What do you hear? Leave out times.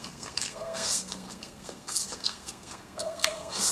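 Close-miked slurping and wet chewing of spicy fried noodles.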